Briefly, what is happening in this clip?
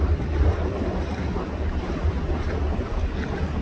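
Water taxi's engine running steadily with a low rumble as the boat cruises, with wind buffeting the microphone.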